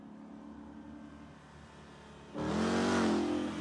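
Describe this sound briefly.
2020 Ford Mustang GT's 5.0-litre V8 through a Pypes aftermarket exhaust, running as the car drives toward the listener and grows louder.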